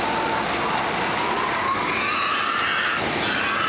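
Steady, loud rushing vehicle noise, with faint wavering high tones coming in about two seconds in.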